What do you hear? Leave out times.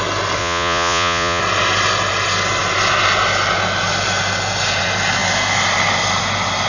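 Gas-turbine engine and rotor of a large-scale RC model Aérospatiale SA-315B Lama helicopter in flight.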